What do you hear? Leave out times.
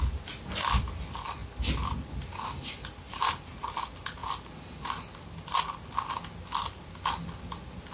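Plastic clicks and clacks of a Gigaminx (a 5x5-per-face dodecahedron twisty puzzle) being turned by hand, in quick irregular turns with a few sharper snaps, during the last moves of a solve.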